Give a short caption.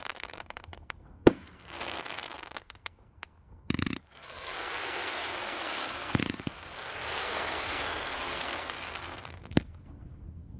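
A 'Snake Charmer' multi-shot consumer fireworks cake firing: a dozen or so sharp bangs, spread out.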